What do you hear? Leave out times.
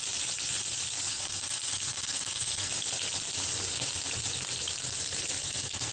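Sliced onion and green chillies sizzling in hot oil in a frying pan, a steady frying hiss.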